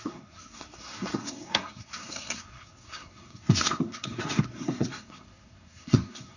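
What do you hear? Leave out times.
Hands handling a crocheted nylon-yarn bag and the metal clasp of a small bottle pouch hooked onto it: light rustling and small clicks.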